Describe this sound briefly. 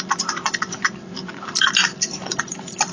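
Close-miked eating sounds: a wrap of perilla leaf and pickled radish being put together by hand with saucy spicy stir-fried webfoot octopus, with many small wet clicks and light clinks against the dishes.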